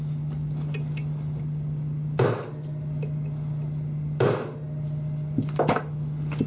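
Two sharp ball-peen hammer taps about two seconds apart on a steel punch, driving a taper pin into an AR-15 front sight block and barrel, the second leaving a short metallic ring; then a few lighter clicks, all over a steady low hum.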